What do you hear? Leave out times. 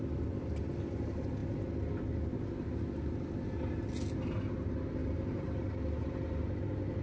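Tugboat's marine diesel engine running steadily under load as it tows an empty barge slowly away from the jetty: a low, even rumble.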